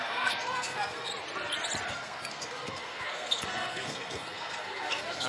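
Basketball being dribbled on a hardwood arena court, a few bounces standing out about one and a half seconds in, under steady crowd chatter and voices in the hall.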